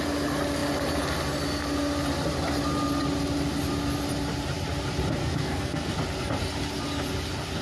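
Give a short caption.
Liebherr PR 746 crawler dozer working.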